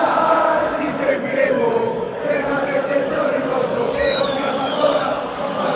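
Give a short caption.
Napoli supporters' end in a football stadium chanting and singing together throughout.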